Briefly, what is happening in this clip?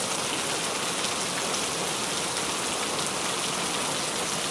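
Heavy rain falling steadily: a dense, even hiss of drops that does not let up.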